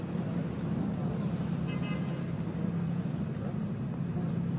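Waterfront ambience: wind and choppy water, with a steady low engine drone underneath.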